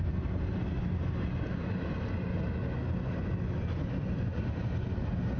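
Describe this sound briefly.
Double-stack intermodal container cars rolling past on the rails in a steady low rumble of wheels on track.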